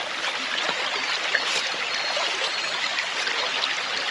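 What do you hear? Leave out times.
Shallow forest stream trickling steadily over stones close by.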